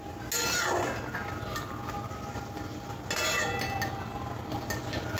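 Flat metal spatula scraping and stirring against the side and bottom of a metal kadai of prawn and coconut-milk gravy, three strokes with a faint metallic ring: about half a second in, a little past three seconds, and near the end.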